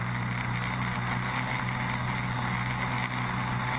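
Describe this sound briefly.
Single-cylinder 30cc two-stroke petrol engine of an RC racing catamaran, fitted with a tuned exhaust pipe, running flat out from right beside it, with water spray hissing off the hull.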